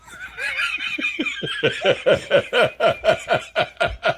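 Laughter: a rapid run of short ha-ha pulses, about five a second, each dropping in pitch, growing louder about two seconds in.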